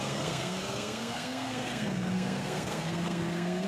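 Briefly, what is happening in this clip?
Off-road racing trucks' engines revving hard on a dirt track, pitch rising and falling again and again over a steady wash of engine and tyre noise.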